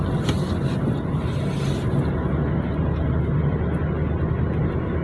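Car cabin noise while driving: a steady low engine and road drone heard from inside the car. It drops out abruptly near the end.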